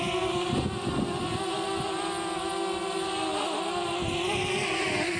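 DJI Mavic Mini quadcopter hovering close by as it is brought down to land, its propellers whining steadily at one pitch, with wind buffeting the microphone underneath.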